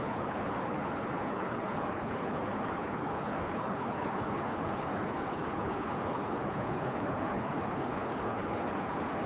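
Airbus A319-131 on final approach, its IAE V2500 jet engines a steady distant rushing roar with a faint thin whine, growing slowly louder.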